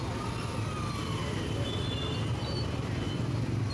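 Loud, steady low rumble of road traffic and street noise, with a few faint short high tones over it.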